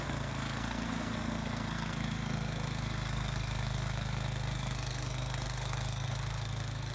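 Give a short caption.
Gas engine of a two-stage snowblower running steadily as the machine clears snow and throws it out of the chute.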